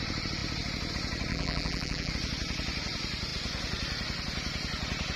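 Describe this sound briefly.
Engine-driven circular sawmill ripping a teak log: the engine runs steadily under load while the large circular blade cuts through the wood.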